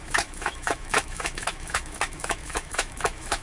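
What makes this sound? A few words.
shuffling cards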